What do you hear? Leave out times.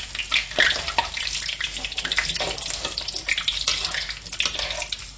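Battered tempeh slices deep-frying in hot oil in a wok, sizzling with dense, continuous crackling as they are turned over.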